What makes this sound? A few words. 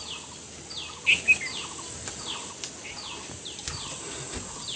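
bird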